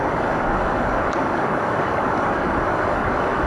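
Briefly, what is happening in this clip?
Steady rush of river water running over rocks and rapids.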